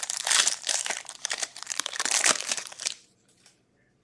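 Foil wrapper of a hockey trading-card pack being torn open and crinkled, stopping about three seconds in, followed by a few faint ticks of cards being handled.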